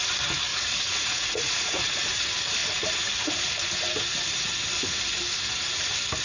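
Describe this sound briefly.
Thin-sliced pork sizzling steadily in a hot frying pan as the slices are spread and turned, with a few light clicks.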